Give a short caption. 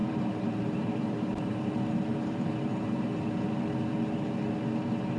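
Basket air fryer running at 390 °F: a steady whir from its fan with a constant hum from the motor.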